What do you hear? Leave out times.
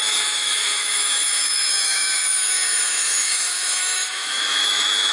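Fairline handheld rotary tool (Dremel-type engraver) with a thin abrasive cut-off disc, whining at speed while it grinds through the metal body of a micro-USB charging connector on a tablet circuit board, with a harsh grinding hiss. The whine dips and wavers as the disc bites.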